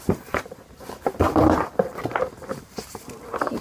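Rustling and sharp clicks of a doll's cardboard box and foam packing being handled and pulled apart, with the loudest burst about one and a half seconds in.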